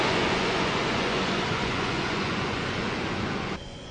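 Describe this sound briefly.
Rubber-tyred metro train running at a platform.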